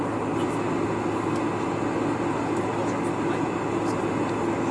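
Steady cabin noise inside a Boeing 747-400 taxiing: an even rumble and hum of the engines at low power and the cabin air system, with a few faint light ticks.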